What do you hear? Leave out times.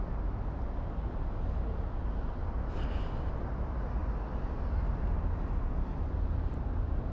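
City street ambience: a steady low rumble of traffic.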